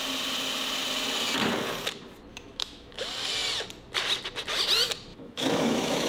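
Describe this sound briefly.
Cordless drill boring into a car door's sheet steel in several stop-start runs, drilling out spot welds.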